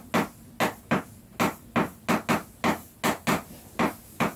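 Chalk writing on a blackboard: a string of short, sharp taps and scrapes at irregular spacing, about three a second, one for each stroke of chalk.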